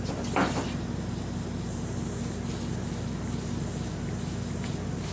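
A refrigerant can being handled on its can-tap valve: one light knock about half a second in, over a steady low hum and a faint hiss from the can-tap fitting leaking refrigerant.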